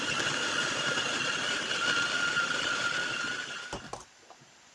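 Tefal electric mini chopper running with a steady high motor whine as it blends thick chickpea paste for hummus, then stopping just under four seconds in, followed by a couple of knocks as its motor head is lifted off the bowl.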